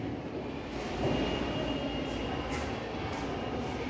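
Steady low room hum, with a few faint light taps of a stylus on a smartboard screen as a line of writing is finished.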